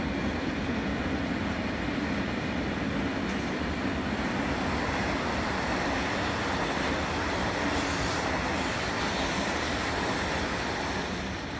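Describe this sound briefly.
Freight train wagons rolling past at steady speed.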